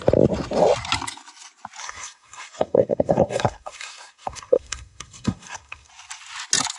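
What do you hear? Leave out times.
Irregular clicks, knocks and scraping from hands and tools working on parts behind a car's dashboard, around the heater blower motor and its wiring connector.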